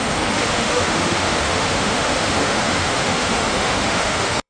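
Heavy rain pouring down in a steady, loud hiss, broken by a split-second dropout near the end.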